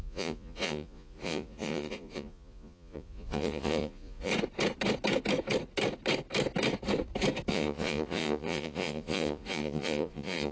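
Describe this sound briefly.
Scissor jack being wound up with its crank to lift a van.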